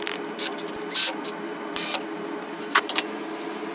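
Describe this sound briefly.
Power drill running in short bursts.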